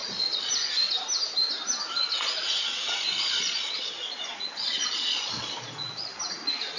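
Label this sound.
bird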